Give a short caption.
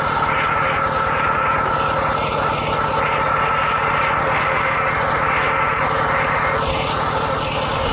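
Kubota RT120 single-cylinder diesel engine of a two-wheel walking tractor running steadily as its cage wheels work through flooded paddy mud.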